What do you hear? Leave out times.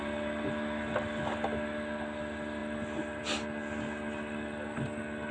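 Steady motor hum with a fixed pitch.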